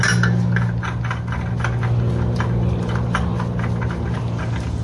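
Small irregular metallic clicks and ticks as the clutch bolt is fitted and threaded into the TAPP clutch by gloved hand. A steady low hum runs underneath.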